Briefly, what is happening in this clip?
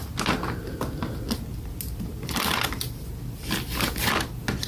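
Tissue crinkling and rustling as it is handled while wiping a kitten: a scatter of short, irregular crackles.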